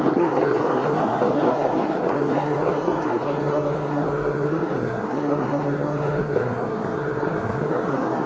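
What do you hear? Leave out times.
Portable diesel-fired heaters running.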